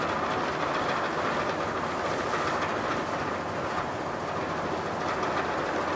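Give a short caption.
Steady clattering, rushing noise of a boat's diesel engine heard from on deck, mixed with wind and water noise.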